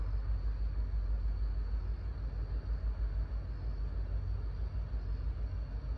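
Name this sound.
diesel locomotive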